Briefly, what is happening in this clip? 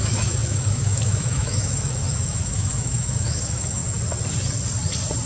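Outdoor ambience: insects droning steadily on one high note.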